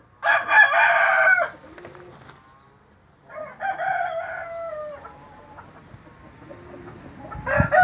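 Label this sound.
rooster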